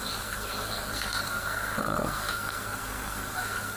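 A few scattered keystrokes on a computer keyboard over a steady low hum, with a short low sound about two seconds in.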